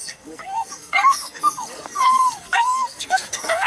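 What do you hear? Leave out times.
German Shepherd puppies, about seven weeks old, yapping and whining in a near-continuous stream of short, high-pitched barks that overlap.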